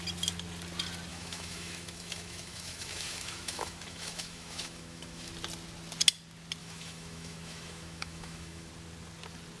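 Metal climbing hardware on a rope, a knee ascender and carabiners, clicking and clinking as it is fitted and handled, with one sharp louder clack about six seconds in. A steady low hum runs underneath.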